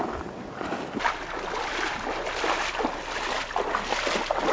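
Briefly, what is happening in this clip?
Boots wading through shin-deep water on a flooded forest trail, splashing with each stride. The splashing grows louder as the wader comes closer.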